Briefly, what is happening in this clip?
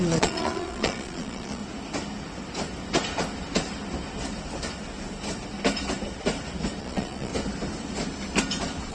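Passenger train coaches running along the track, heard close from an open coach door: a steady rumble with wheels clicking over rail joints at uneven intervals.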